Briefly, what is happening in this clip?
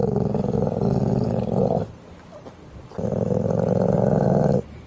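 Adult pit bull growling low and rough.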